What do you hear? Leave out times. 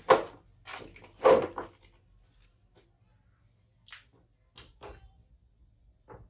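Handling noises on a tiled floor.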